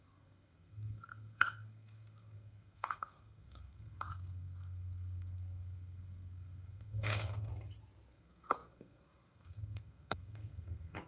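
Yellow slime being poured from a plastic tub into a glass bowl of slime and pushed off with fingers: scattered soft sticky clicks and crackles, with a louder crackling rustle about seven seconds in.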